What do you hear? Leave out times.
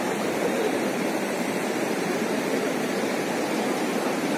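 Fast-flowing floodwater rushing along a flooded street, a steady, loud rushing noise.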